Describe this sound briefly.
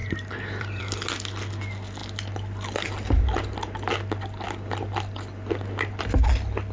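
Close-miked biting and chewing of crunchy pan-fried vegetable dumplings: the crisp fried skins crackle in quick sharp crunches.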